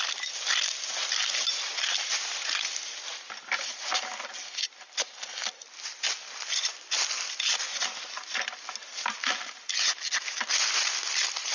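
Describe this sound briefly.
Small metal hand scoop digging and scraping into forest soil under dry leaf litter, the leaves and grit crunching in quick, irregular strokes.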